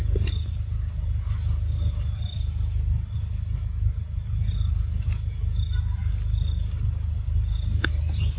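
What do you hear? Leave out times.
Forest ambience: a steady high-pitched insect drone over a constant low rumble, with a few faint clicks from leaves and twigs.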